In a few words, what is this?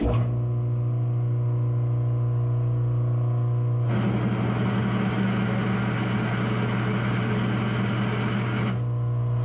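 metal lathe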